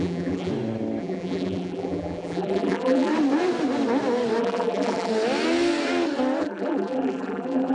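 Drag-racing motorcycle engine revving in short blips at the start line, then launching and climbing in pitch, dropping back at each of several gear changes as it runs down the strip.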